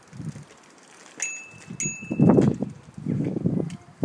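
A child's bicycle bell rung twice, about half a second apart, each ding ringing briefly. Louder low rumbling noise comes and goes around the rings.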